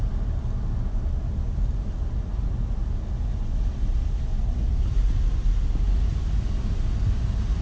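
Road noise heard from inside a moving car's cabin: a steady low rumble of engine and tyres, with a little more tyre hiss from about halfway through.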